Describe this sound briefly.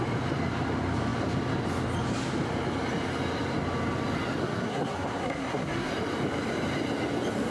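Commuter train coaches rolling past close by.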